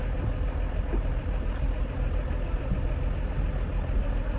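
Steady low rumble of a motor vehicle running, with a faint steady whine over it. It stops suddenly at the end.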